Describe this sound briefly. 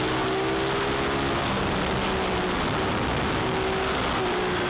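Small dirt bike engine running under way, its pitch repeatedly rising and falling as the revs change, with heavy wind noise rushing over the microphone.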